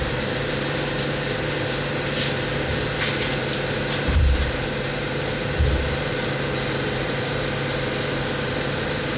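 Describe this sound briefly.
Steady machine hum with the scattered knocks, clicks and low thumps of a butcher's knife and a hanging veal leg being worked on the hook during deboning.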